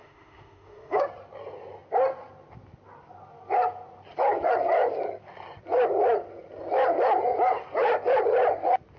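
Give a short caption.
Doberman barking aggressively, in rapid runs of several barks with short pauses and a few single barks between.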